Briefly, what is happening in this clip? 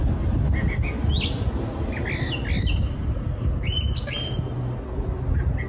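Wild birds chirping in the trees.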